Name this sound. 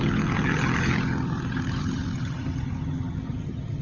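ATV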